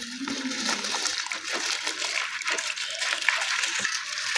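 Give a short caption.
Rice poured from a plastic bowl into a large pot of boiling water.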